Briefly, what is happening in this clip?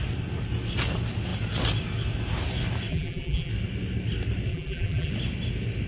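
Outdoor yard ambience: a steady low rumble and a faint steady high-pitched hum.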